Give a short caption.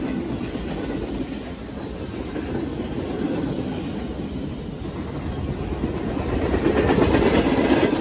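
A Norfolk Southern freight train's cars rolling past.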